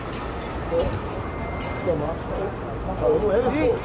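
Shouted voices across an open football pitch, loudest in the last second, over steady outdoor background noise. A single sharp knock comes about a second in.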